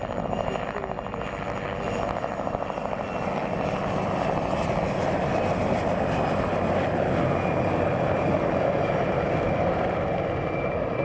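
Two turbine helicopters, a Mil Mi-2 and an Enstrom 480B-G, flying past together: steady rotor and engine noise with a high turbine whine.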